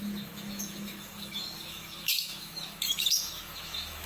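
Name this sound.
lovebird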